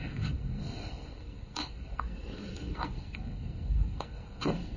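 Handling noise as an iPhone is set down and positioned on a printed cardboard alignment card on a table: faint rubbing and shuffling with two sharp taps, the louder one near the end.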